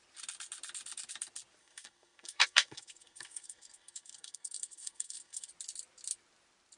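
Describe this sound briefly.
Metal hand tools clicking and clinking at a dirt bike's rear axle.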